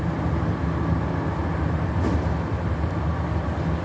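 A vehicle engine running steadily with a low, even rumble.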